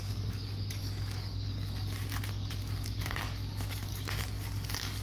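Bubble-wrap packaging crinkling and rustling as it is handled and pulled open, with a few sharper crackles in the second half.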